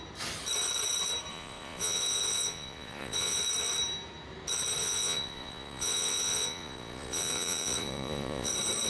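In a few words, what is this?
crossing bell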